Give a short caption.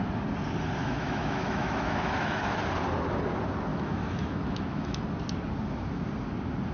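Street traffic: two cars pass close by.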